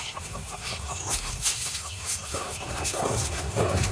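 African wild dog panting: short breathy huffs, about two to three a second, starting about halfway in. Faint rapid ticking and a few short high bird chirps sit underneath.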